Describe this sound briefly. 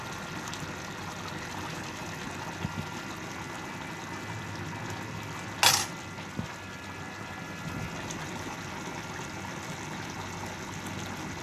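Chicken curry simmering in a wok, bubbling steadily.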